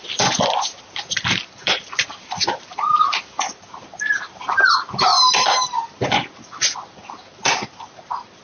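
One-month-old Entlebucher puppies play-fighting: a steady patter of small clicks and knocks, with a few short high whines from a puppy around the middle.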